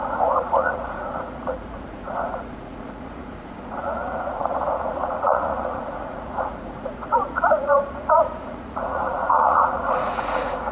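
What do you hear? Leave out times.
Movie soundtrack played thin and muffled, cut down to a narrow middle band, with voice-like calls and a few sharp hits.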